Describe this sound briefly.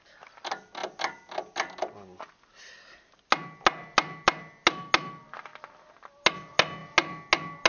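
Hammer blows and tool knocks on metal.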